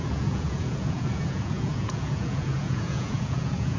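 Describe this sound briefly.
Steady low background noise with no distinct events.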